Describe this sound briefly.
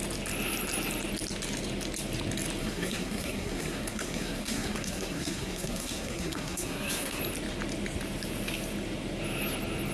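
A cat chewing and biting raw chicken breast, with many small, irregular clicks throughout, over a steady low hum.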